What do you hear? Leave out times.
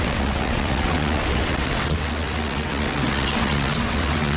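Suzuki 300 outboard motor running steadily with the boat under way, water rushing in its wake, and a few brief clicks.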